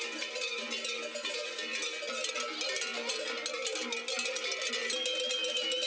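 Many large cowbells (cencerros) clanging without a break, swung and shaken by a group of children, the strikes overlapping into one continuous din.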